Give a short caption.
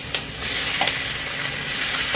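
Peeled raw shrimp sizzling as they go into hot oil with onion and garlic in a skillet.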